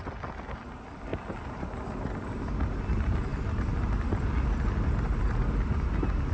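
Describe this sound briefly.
Car on the move, a steady low rumble of road and wind noise.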